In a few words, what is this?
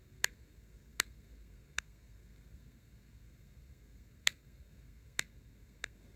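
button clicks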